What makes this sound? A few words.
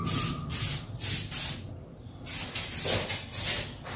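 spray bottle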